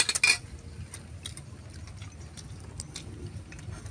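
A brief slurp of food from a bowl at the start, then scattered light clicks of chopsticks and utensils against bowls and steel pots.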